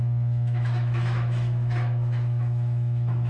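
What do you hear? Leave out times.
Steady low electrical mains hum from energized switchgear, with scattered metallic clanks and knocks as a steel electrical-panel cover is handled and fitted back on.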